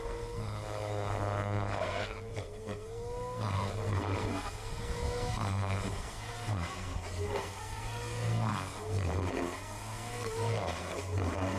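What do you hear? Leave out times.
Electric MSH Mini Protos RC helicopter flying aerobatics: the motor and rotor whine rises and falls in pitch as the load changes.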